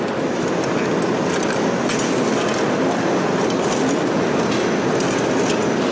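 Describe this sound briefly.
Two cordless drills turning paddle shafts through a plastic tub of gravel, the pebbles rattling and clinking in a steady clatter.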